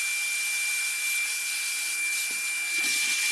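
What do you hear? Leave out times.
Small electric balloon pump running steadily with a faint steady whine as it inflates a large latex balloon.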